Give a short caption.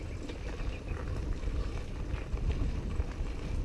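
Bicycle ridden over a gravel dirt road: a steady low rumble of tyres on loose stones and wind on the microphone, with faint scattered clicks.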